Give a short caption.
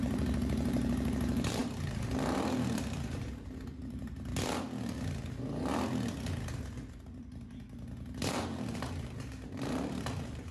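Triumph Speed Twin 1200's parallel-twin engine, running through an aftermarket Motone Nautilus exhaust with the baffles removed.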